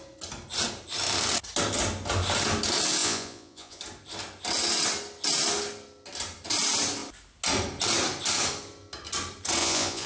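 Cordless impact driver hammering in a string of short bursts as it runs nuts down onto the bolts of a steel wheelbarrow's handle braces. The bursts stop about a second before the end.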